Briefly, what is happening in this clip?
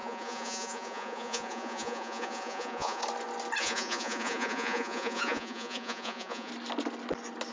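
Scattered small clicks and clinks of metal and plastic as a hand screwdriver drives screws into the ceiling and strip light fixtures are fitted. A steady low hum runs underneath.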